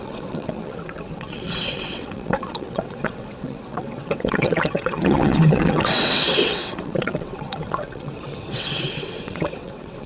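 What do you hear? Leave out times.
Scuba diver breathing through a regulator underwater.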